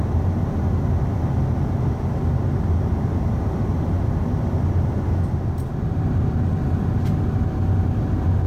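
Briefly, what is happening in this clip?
Steady cabin noise of a Boeing 777-200ER at cruise: a low rumble of airflow and engines, with a faint steady hum-like tone above it.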